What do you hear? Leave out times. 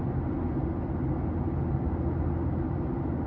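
Steady low drone of cabin noise inside a Boeing 737-800 airliner, its CFM56 turbofan engines running, unchanging throughout.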